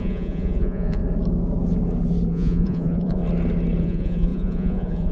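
Steady low mechanical hum of an idling engine, unchanging throughout, with a few faint clicks over it.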